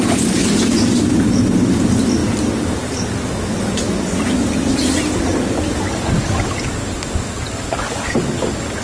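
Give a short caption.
Small boat moving along a mangrove channel.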